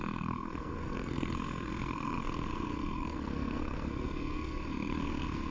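Motorcycle engine running steadily while the bike climbs slowly uphill.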